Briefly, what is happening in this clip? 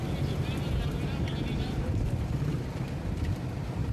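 Wind buffeting the phone's microphone, a steady rough rumble, with faint voices of people in the background.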